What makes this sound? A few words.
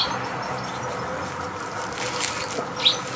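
crow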